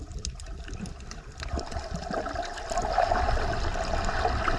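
Muffled water noise from a camera held underwater: a low rumble with scattered faint clicks, then a hissing, gurgling rush that swells about one and a half seconds in.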